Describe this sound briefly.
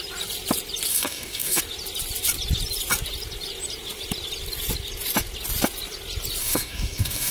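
Kitchen knife slicing an onion on a wooden cutting board.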